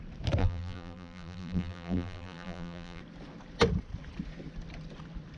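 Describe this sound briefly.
Scattered knocks and clicks from fishing gear being handled on a bass boat's deck.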